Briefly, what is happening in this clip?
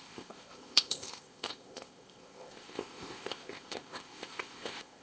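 Close-miked eating of cooked black tiger shrimp: crunchy bites and wet chewing with many small irregular clicks, and shells being pulled off by hand.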